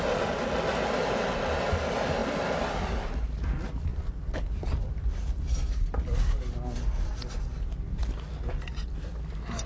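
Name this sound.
heat gun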